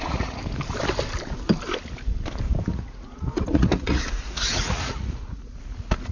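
Perch splashing at the surface beside a kayak as it is swung aboard, then rustling and knocking as it is handled, over a low rumble of wind on the microphone.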